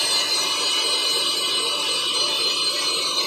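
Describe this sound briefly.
Philco electric stand mixer running steadily, its wire whisk beating cake batter in the bowl, with a steady motor whine.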